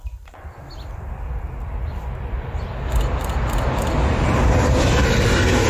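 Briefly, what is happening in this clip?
A train approaching along the track, its running noise rising steadily from faint to loud.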